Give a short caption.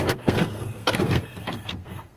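VCR loading and starting a VHS cassette: a run of irregular mechanical clicks and clunks.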